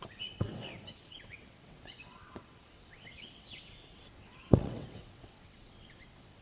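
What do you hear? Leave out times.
Songbirds chirping and singing, with several short sharp thumps scattered through.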